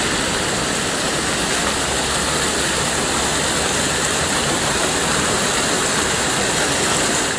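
Steady, even rushing of running water with no let-up, cutting off abruptly near the end.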